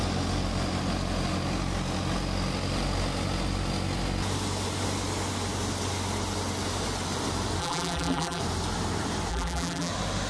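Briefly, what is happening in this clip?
Kubota MU5501 tractor's four-cylinder diesel engine running steadily under load, driving an MM Punni multi-crop thresher as it threshes. It makes a loud, continuous drone with a deep hum. The drone shifts abruptly in tone a few times.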